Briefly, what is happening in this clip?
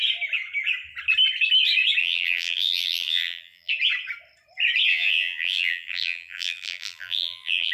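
Caged red-whiskered bulbuls of the Burmese strain singing, one short chattering phrase after another with brief pauses between.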